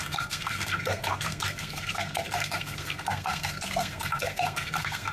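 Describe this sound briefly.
Wire whisk beating raw eggs in a glass bowl: rapid, irregular clicks of the whisk against the glass, with the wet slapping of the liquid egg.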